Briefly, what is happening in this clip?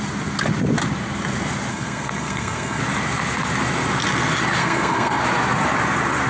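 Handling noises on a parked car.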